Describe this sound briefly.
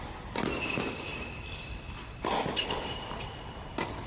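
Tennis rally on an outdoor hard court.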